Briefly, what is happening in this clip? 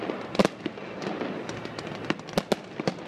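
Aerial fireworks going off in rapid succession.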